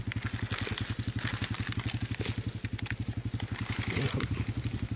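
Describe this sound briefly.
A small engine idling steadily with a fast, even pulse, with occasional crackles of dry leaves being handled.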